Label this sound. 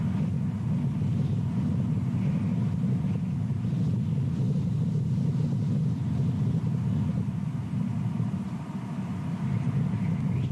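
ambient rumble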